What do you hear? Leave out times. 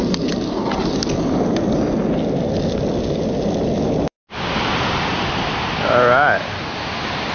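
Wind buffeting an action camera's microphone while walking, a steady rumbling noise.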